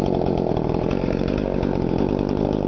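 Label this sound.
chainsaw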